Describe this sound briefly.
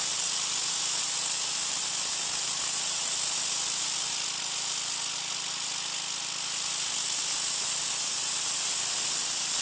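Troy-Bilt 2200 psi gas pressure washer's oscillating-tip spray blasting a concrete sidewalk, a loud steady hiss with the washer's small engine running steadily underneath.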